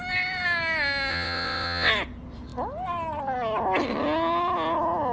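Grey kitten giving two long, drawn-out meows. The first starts sharply and is held for about two seconds, sinking slightly in pitch before it stops. The second begins about two and a half seconds in, rises, then wavers and falls.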